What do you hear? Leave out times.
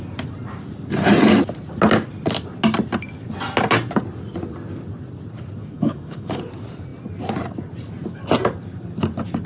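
Pine boards being handled on a wooden workbench: scattered knocks and clacks as pieces are set down.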